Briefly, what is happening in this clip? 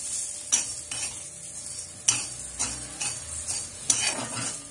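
A spatula stirs and scrapes coarse salt and tamarind around a kadai, with sizzling, as they are sautéed in a little leftover oil to drive off their moisture.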